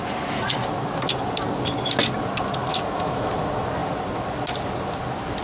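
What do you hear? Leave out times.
Light clicks and rattles of electrical wiring being handled: copper ground pigtails, a lever-type Wago connector and a GFCI receptacle worked at an outlet box.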